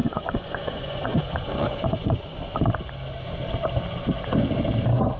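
Muffled underwater sound of a sailboat's hull being scrubbed by hand: irregular clicks and knocks over a low rumble.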